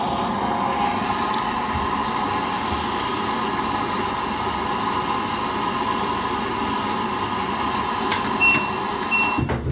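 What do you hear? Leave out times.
LG front-loading washing machine running through its service test mode.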